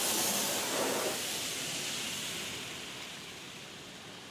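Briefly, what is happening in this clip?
Water spray from a Pro Navigator in-bay automatic car wash's gantry rushing over the car, heard from inside the cabin.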